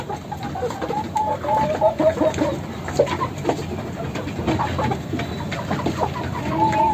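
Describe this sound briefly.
A flock of young desi hens clucking in short calls.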